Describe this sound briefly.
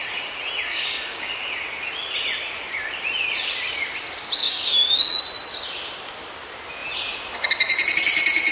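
Forest birds calling and chirping, with a clear whistle that dips and rises, repeated several times.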